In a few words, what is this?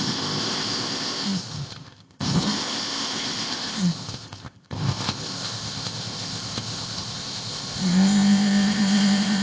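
blender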